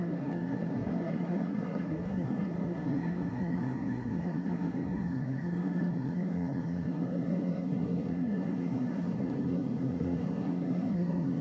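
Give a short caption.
Cabin noise of an Airbus A321-231's IAE V2500 turbofan engines at takeoff thrust through the takeoff roll and lift-off.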